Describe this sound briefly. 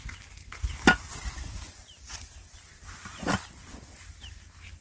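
Dishes and pots being handled: a few sharp knocks and clinks.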